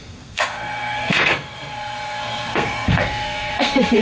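Corded electric hair clippers switching on about half a second in and then buzzing steadily, just repaired and working again. A few sharp knocks sound over the buzz.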